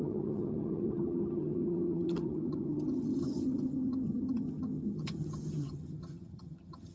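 Car cabin noise while driving: a low engine and road drone whose pitch slowly drops as the car eases off, fading away near the end.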